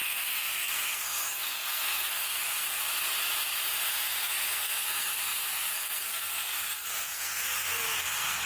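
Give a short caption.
Handheld angle grinder cutting steel rod with an abrasive disc: a loud, steady, high hissing screech of the disc on the metal, changing briefly a few times as the cut shifts.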